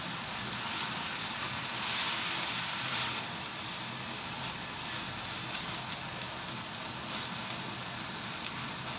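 Vegetables sizzling as they are stir-fried in a non-stick wok, with a spatula scraping and tapping against the pan as they are turned. The sizzle swells briefly about two seconds in.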